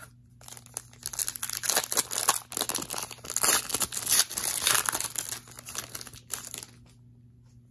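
Wrapper of a Donruss Optic basketball card pack crinkling as it is torn open and handled, a dense rapid crackle that stops about six and a half seconds in.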